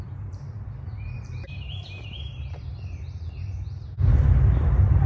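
Small birds chirping in short, repeated calls over a steady low outdoor rumble. A little over three and a half seconds in, a much louder rumble and hiss on the microphone sets in suddenly and covers them.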